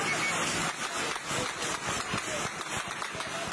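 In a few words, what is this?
gunfire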